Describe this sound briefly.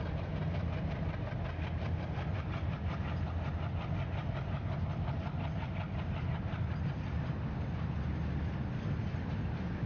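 Long freight train of flat wagons loaded with steel rolling past, the wheels clicking over the rail joints in a steady clickety-clack.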